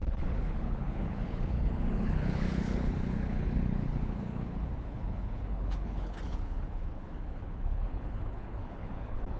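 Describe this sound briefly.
City street traffic noise: cars driving past on the road with a steady rumble.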